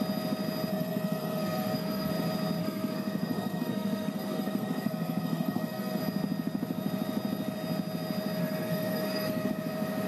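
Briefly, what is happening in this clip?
Small aircraft heard from inside the cabin in flight: a loud, steady drone of engine and blades with a constant whine over it.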